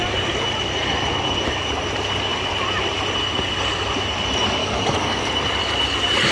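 Calm beach ambience: a low, steady wash of gentle sea and open air, with a thin, steady high-pitched whine running through it. Near the end there is a sharp knock, and then the noise grows louder and rougher.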